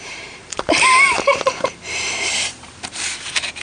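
A woman's breathy laugh and exhale, with a light click just before it.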